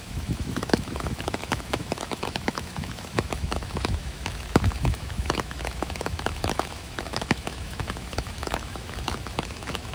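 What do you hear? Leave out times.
Heavy rain: a steady hiss with dense, irregular taps of drops landing close to the microphone, over a low rumble.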